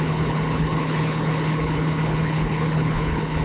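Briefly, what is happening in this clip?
Steady low mechanical hum, like an engine idling.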